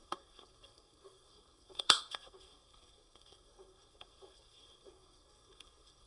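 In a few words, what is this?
corner punch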